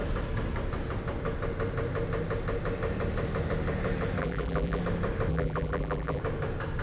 Dazhuang Rd., Xiangshan Dist., Hsinchu City - Removal of factory buildings
Removal of factory buildings, traffic sound, Binaural recordings, Sony PCM D100+ Soundman OKM II